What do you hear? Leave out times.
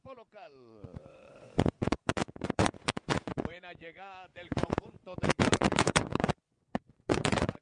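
A man's voice talking, the words unclear, broken up by many crackling clicks and brief dropouts in the audio.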